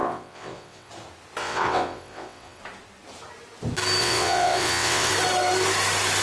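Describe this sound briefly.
A few short knocks and scrapes as a metal guide rail is handled on the bench top.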